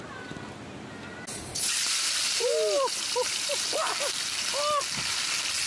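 Fish frying in hot oil in a steel wok over a wood fire: a loud, steady sizzle that starts suddenly about two seconds in. A few short calls that rise and fall in pitch sound over it.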